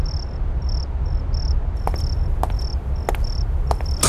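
Crickets chirping, short high chirps repeating about two to three times a second over a steady low hum, with a few faint ticks in the second half.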